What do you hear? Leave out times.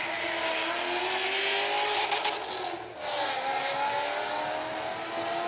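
Two drag cars, a Ford Mustang and a sedan, launching off the line and accelerating hard, engine note climbing.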